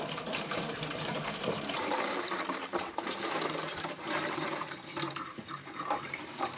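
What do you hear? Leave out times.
Diesel poured from a plastic jerry can into a plastic heater fuel tank, the liquid filling the tank steadily.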